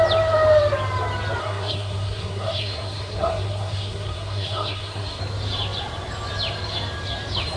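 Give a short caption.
Dawn village ambience.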